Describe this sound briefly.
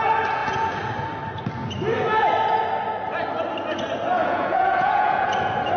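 Indoor handball game: the ball bouncing and slapping on the court, with players' voices calling out, echoing in a large sports hall.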